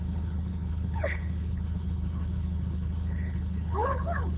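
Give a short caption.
Steady low hum of an idling car, heard from inside the cabin.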